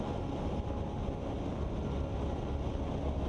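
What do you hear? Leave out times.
Motorcycle riding steadily at road speed: constant engine and road noise under a deep rumble of wind buffeting the microphone.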